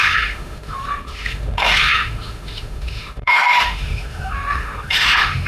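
Wet mixing strokes of a spoon working small wet anchovies through moist spice paste in a stone mortar. There are four strokes, one about every second and a half.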